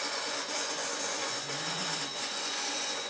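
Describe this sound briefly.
Band saw running and cutting a curve through a thick wooden board, the blade hissing through the wood over a steady high whine and the motor's hum.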